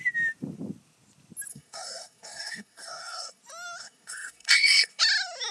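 American neo bull puppy whining while tied out on a rope: a run of about seven short, high cries starting about one and a half seconds in, the loudest and highest about four and a half seconds in, and a last whine that falls in pitch.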